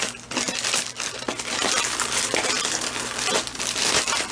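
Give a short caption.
A plastic mailer bag being crinkled and torn open by hand: dense, irregular rustling and crackling of the plastic.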